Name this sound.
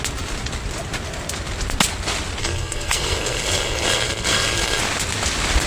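twigs snapping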